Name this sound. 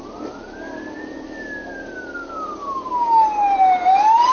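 siren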